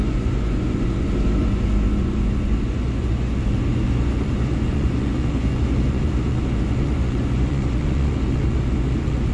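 Tecnam P2002 light aircraft's piston engine and propeller droning steadily, heard inside the cockpit on final approach to land.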